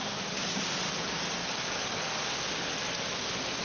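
Hummer H1 engine running under load as the truck ploughs through a deep mud hole, with churned mud and water splashing. A loud, even rushing noise is heard, and the engine's low hum fades under it about two seconds in.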